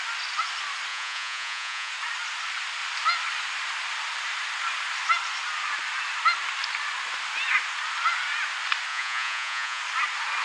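Waterfowl calling at a distance, with short, repeated calls that grow busier about halfway through, over a steady background hiss.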